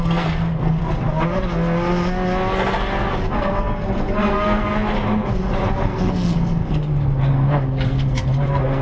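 Rally car engine pulling hard, heard from inside the cabin with road and tyre noise: the revs climb for a few seconds, then drop to a lower pitch about five and a half seconds in and hold there.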